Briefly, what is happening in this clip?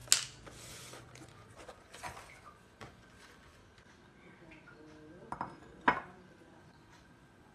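Dishes being handled on a stone countertop: a clear plastic takeout container and a ceramic pan knocked and set down, about five sharp separate clacks.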